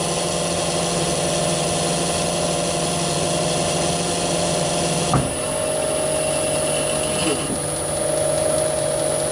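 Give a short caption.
Myford ML7 lathe running with a steady motor and belt-drive hum while its spindle disc brake is worked by hand; a few sharp clicks come from the brake lever and caliper, and the high hiss drops away and returns several times.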